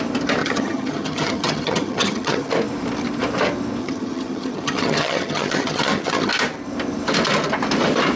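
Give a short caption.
Irregular clicks, taps and rattles of the front USB header cable and its plastic connector being pushed and threaded through a desktop computer case, coming in clusters over a steady low hum.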